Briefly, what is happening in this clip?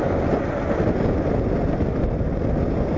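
Steady rush of wind and road noise from a Honda CB500X motorcycle on the move, with its engine running underneath.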